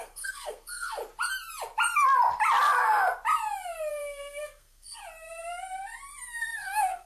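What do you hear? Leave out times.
A puppy crying.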